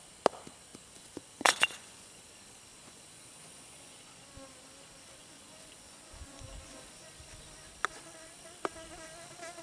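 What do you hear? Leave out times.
Insects buzzing steadily in a high-pitched drone.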